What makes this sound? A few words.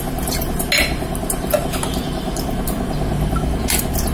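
ladle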